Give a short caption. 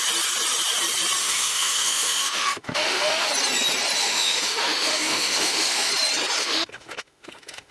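Power saws cutting plywood.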